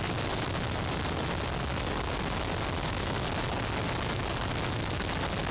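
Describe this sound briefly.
Harsh noise wall: a loud, dense, unchanging wall of distorted static, heaviest in the bass, with no rhythm, pitch or variation.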